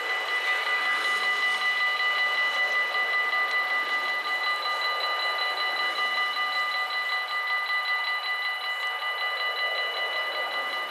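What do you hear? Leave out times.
Level-crossing bells ringing steadily as the crossing closes.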